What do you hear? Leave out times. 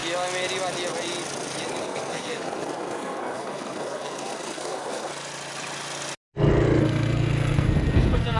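Quad bike engines running with a steady noise and faint voices.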